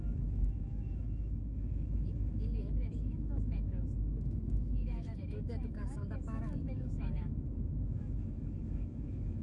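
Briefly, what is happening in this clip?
Steady low engine and tyre rumble of a car driving slowly on city streets, heard from inside the cabin.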